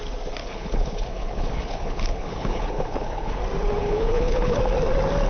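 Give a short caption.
Bafang BBSHD mid-drive e-bike motor whining.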